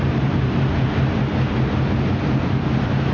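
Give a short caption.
Steady low drone of the ferry Schleswig-Holstein's engines and machinery, a hum on a few fixed low pitches that does not change.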